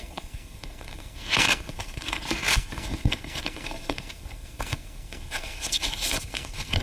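Hands opening a flapped cardboard box: card rustling and scraping, with scattered small taps and clicks. The loudest rustle comes about one and a half seconds in.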